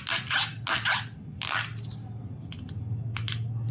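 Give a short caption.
Long latex modelling balloon squeaking under a toddler's teeth and fingers.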